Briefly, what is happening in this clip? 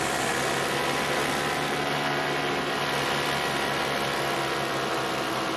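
Paramotor engine and propeller droning steadily in flight, the pitch drifting slightly up and down.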